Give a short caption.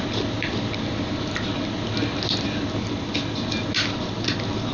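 Siberian husky puppy chewing a wooden stick: irregular sharp cracks of teeth biting on wood, about ten in all, unevenly spaced.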